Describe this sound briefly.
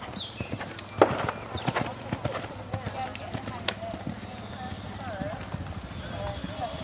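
Horse's hooves thudding on a sand arena as it canters between show-jumping fences.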